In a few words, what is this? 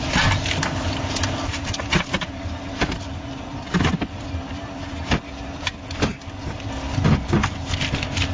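pedal assembly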